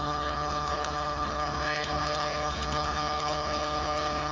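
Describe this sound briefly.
Steady drone of an aircraft's motor with rushing air, picked up by a small camera mounted on the aircraft in flight; the pitch holds level throughout, as in steady cruise or climb.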